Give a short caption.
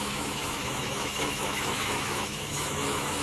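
Garden hose spray nozzle jetting water onto an air-conditioner condenser's metal drain shield: a steady hiss and splatter, with a steady low hum underneath.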